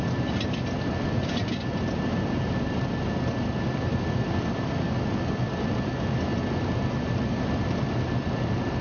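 Boeing 737 cockpit noise on final approach: a steady rush of airflow and engine noise with a low hum, and a faint constant high whistle.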